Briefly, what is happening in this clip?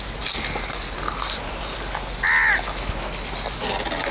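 Crows cawing several times in short calls, over the scraping of a spoon working chutney in a stone mortar and bowl.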